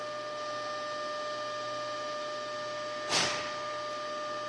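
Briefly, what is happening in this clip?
Steady electrical whine and hum, several fixed tones over a low noise, from a Nankai 50000 series 'Rapi:t' train standing idle at the platform.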